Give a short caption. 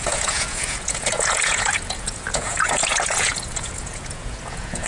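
Water splashing and sloshing in a steel plate as whole bata fish are rubbed clean by hand, in several separate bursts.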